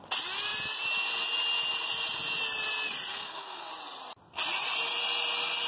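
Corded electric drill with a 7/32-inch Bosch masonry bit boring into brick. The motor spins up about a third of a second in and runs steadily, eases off around three seconds, stops briefly past four seconds and starts again; the new bit cuts quickly.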